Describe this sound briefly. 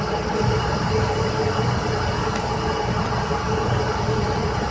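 Glass electric kettle heating water, a steady rumble as small bubbles form on the heating plate, not yet at the boil.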